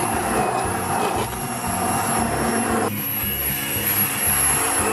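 Hand blender running steadily in a tub of shredded paper and water, its blade churning the mix into paper pulp, with a thin high motor whine on top. The churning sound thins out about three seconds in.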